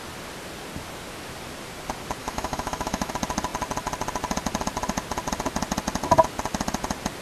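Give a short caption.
Paintball marker firing in rapid strings of shots.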